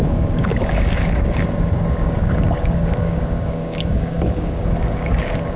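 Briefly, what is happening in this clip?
Kayak paddle strokes splashing in the water, with wind rumbling on the microphone.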